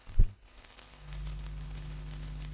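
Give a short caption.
Steady hum and hiss of an old archival recording.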